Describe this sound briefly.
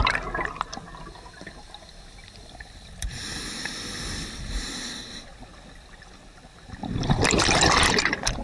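Scuba diver breathing underwater on an open-circuit regulator.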